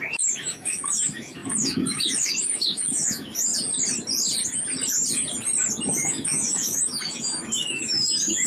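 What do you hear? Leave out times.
Many small songbirds chirping and twittering at once: a dense stream of short, high, overlapping chirps that barely lets up.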